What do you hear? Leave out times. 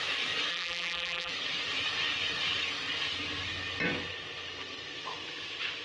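Onion-tomato masala sizzling in hot oil in an aluminium pot while a wooden spoon stirs it, at the stage of frying in freshly added turmeric powder.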